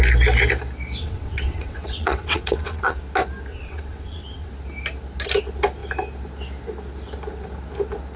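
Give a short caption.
Scattered small clicks and scratches of a screwdriver and cable ends being worked into the screw terminals of an alternator and solar charger.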